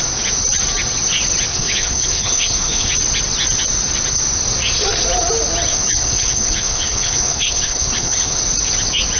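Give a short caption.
Insect chorus, a steady, unbroken high-pitched shrill, with scattered short chirps over it.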